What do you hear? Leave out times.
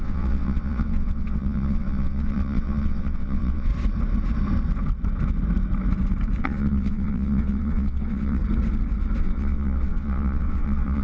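Steady wind rush on the microphone of a bicycle speeding downhill, with the low rumble of tyres on asphalt underneath.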